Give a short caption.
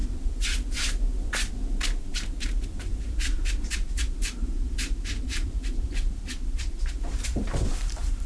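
Watercolour brush scrubbing paint into rough watercolour paper.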